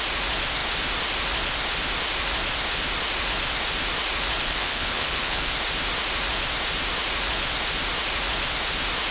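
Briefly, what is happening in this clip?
Loud, steady stereo white noise: a constant, even hiss that never changes.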